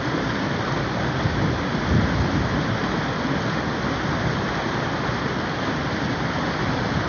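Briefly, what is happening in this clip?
A small stream running over rocks, a steady rush of water, with wind gusting on the microphone underneath.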